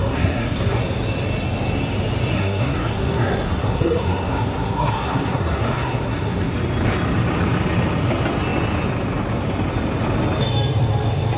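Steady roadside traffic noise: a constant low rumble with faint thin higher tones from passing vehicles, dropping off abruptly near the end.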